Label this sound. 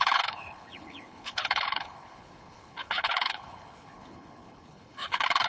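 bird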